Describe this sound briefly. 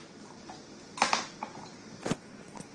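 A few short scuffs and clicks from dogs moving about on a tiled floor.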